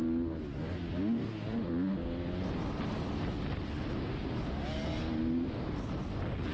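Motocross bike engine running at race pace, its note rising and falling repeatedly with the throttle.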